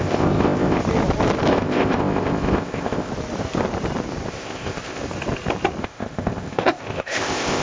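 Wind buffeting the microphone over the rushing water and spray of a Swan 45 racing yacht planing at speed. About a second before the end the sound changes abruptly to a brighter hiss.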